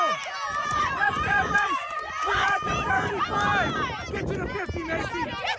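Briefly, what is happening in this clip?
Several girls' voices shouting encouragement over one another, loud and overlapping.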